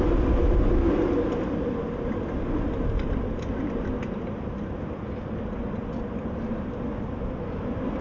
Tempelhof, Berlin - wind in fence
Berlin, Tempelhof airfield, metal fence, wind resonances
(SD702, AudioTechnica BP4025)
Deutschland, European Union, 18 November